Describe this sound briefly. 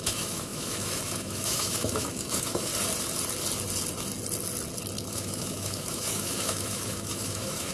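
Clear disposable plastic gloves crinkling and rustling while gloved hands rub garlic under the skin of a raw whole chicken, with wet squishing of the meat and now and then a sharper click.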